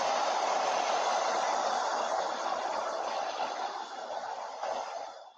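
Handheld hair dryer blowing steadily over a chalk-paste stencil to dry the paste. It grows somewhat quieter in the second half and switches off near the end.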